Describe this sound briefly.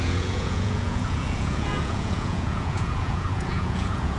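Low street-traffic rumble.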